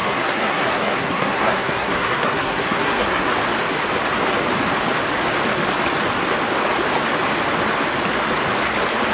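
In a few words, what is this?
water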